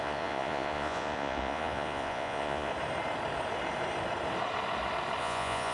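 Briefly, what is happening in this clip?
Steady sound of a running diesel truck engine from an RC scale fire truck, likely from its sound module, with a hissing edge.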